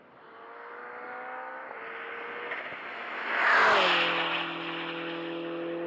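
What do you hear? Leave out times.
Race car engines at speed on a circuit.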